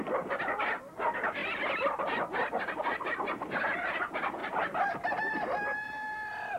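A flock of chickens squawking and cackling all at once in a noisy commotion. About five seconds in it thins to a few longer, steadier held calls.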